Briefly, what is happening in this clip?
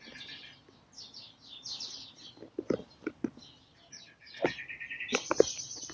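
Birds chirping in the background, in short bursts of high calls, with scattered sharp clicks and crackles over the top.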